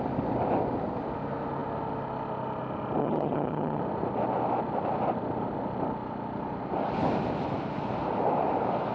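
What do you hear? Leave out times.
Moped ride heard from the machine: wind rushing over the microphone with the moped's engine running underneath.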